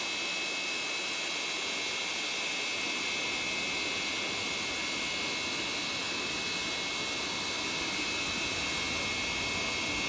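Steady, high-pitched jet turbine whine from a parked Antonov An-225 Mriya, several tones held steady over a constant rushing hiss.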